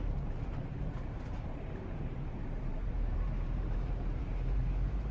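Steady low rumble of a vehicle driving in city traffic: engine and road noise.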